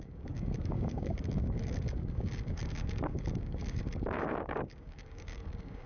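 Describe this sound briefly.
Wind rushing over the microphone of a bicycle-mounted camera while riding, with frequent rattling clicks and knocks from the bike rolling over brick paving.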